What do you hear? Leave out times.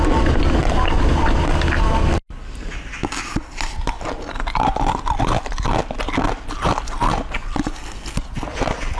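Close-up eating sounds.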